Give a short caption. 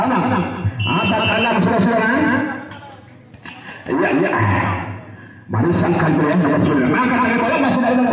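Speech.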